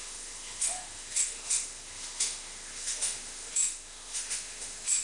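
Small steel pistol parts of a Grand Power X-Calibur clicking and clinking as they are handled and fitted into the frame: about ten sharp metallic clicks at uneven intervals, the two loudest in the second half.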